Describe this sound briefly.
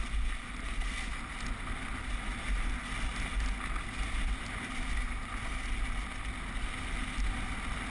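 Bike riding down a snowy, leaf-covered forest trail, recorded on a GoPro Hero HD in its housing: a steady rumble of tyres and wind on the camera, with scattered knocks and rattles over bumps.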